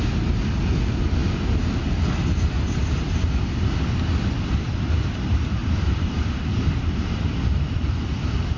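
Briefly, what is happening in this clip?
Freight train cars rolling past.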